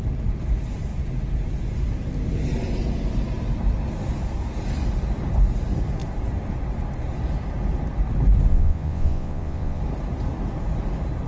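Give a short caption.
Road and engine noise from inside a moving car's cabin: a steady low rumble with a few louder bumps.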